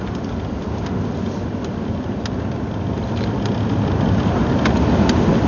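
Vehicle driving along a snowy road, heard from inside the cab: a steady low rumble of engine and tyres that grows a little louder toward the end, with a few faint clicks.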